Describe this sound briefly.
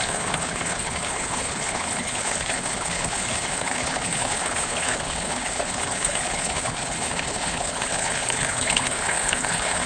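Nutrient solution trickling and flowing steadily through hydroponic growing channels, with a steady high-pitched whine over it.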